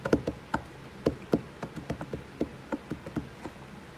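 Clear plastic fork tapping and clicking against the inside of a Maruchan Fire Bowl ramen cup while the noodles are stirred: a quick, irregular series of about fifteen light taps.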